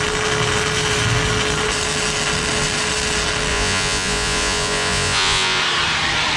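Arc welding: the welding arc gives a continuous sizzling crackle as a bead is laid on the steel pieces held in the vise. Under it runs a steady whine that slides lower in pitch over the last two seconds.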